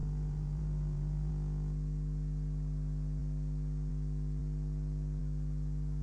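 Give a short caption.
Steady mains hum and buzz on the audio feed: a low hum with a stack of higher buzzing overtones and a faint hiss above.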